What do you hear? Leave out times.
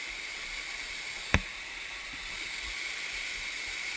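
Waterfall water rushing steadily close to the camera, broken by many irregular sharp knocks and taps.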